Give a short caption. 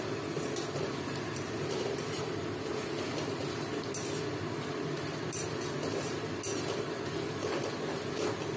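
Sliced onions frying in oil in a metal kadai with a steady sizzle, nearly browned.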